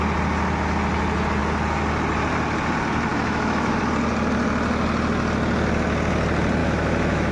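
Farmtrac 50 (Ford 3600) tractor's three-cylinder diesel engine, recently overhauled, running steadily at about 1500 rpm with no load.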